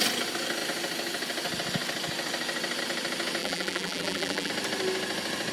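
An engine idling steadily with a fast, even pulse, started just before.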